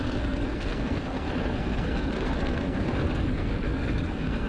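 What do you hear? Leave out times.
Rush of wind on the camera microphone mixed with tyres rolling over a dirt singletrack as a mountain bike picks up speed.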